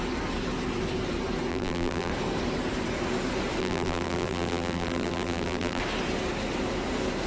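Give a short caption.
Ship's engines and deck machinery running with a steady, unbroken rumble.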